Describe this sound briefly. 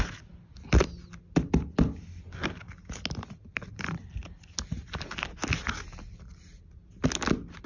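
Panini foil sticker packets crinkling and crackling as they are handled, in an irregular string of sharp crackles.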